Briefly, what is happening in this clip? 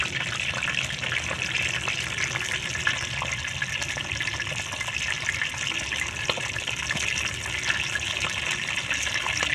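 Fish frying in oil in a wide flat metal pan over a wood fire.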